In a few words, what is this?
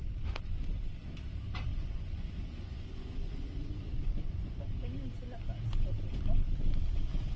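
bus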